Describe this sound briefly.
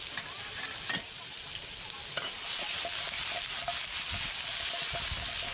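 Chicken wings sizzling in a frying pan over a camp burner.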